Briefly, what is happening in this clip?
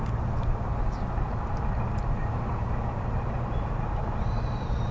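Open-air background ambience.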